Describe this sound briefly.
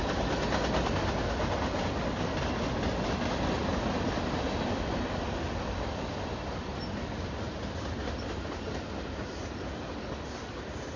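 Freight train tank cars rolling past on the main line: a steady rumble of steel wheels on rail with light clicking.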